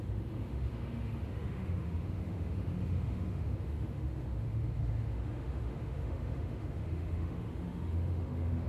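Steady low rumble from a steamer pot on a gas stove, the burner running under it.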